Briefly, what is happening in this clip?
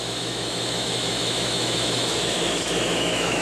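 Table saw running and ripping hard lyptus strips fed along the fence: a steady saw noise with the blade cutting through the wood.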